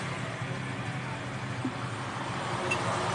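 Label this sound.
road traffic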